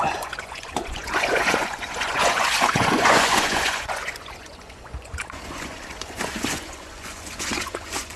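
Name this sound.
splashing water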